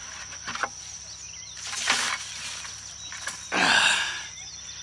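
Handling noises from unhooking a freshly caught bass with pliers: a couple of faint clicks, then two short rustling, brushing noises, the louder one about four seconds in.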